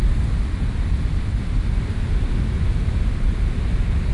Taitung City, Taiwan - Sound of the waves
Sound of the waves Binaural recordings, Zoom H4n+ Soundman OKM II ( SoundMap2014016 -7)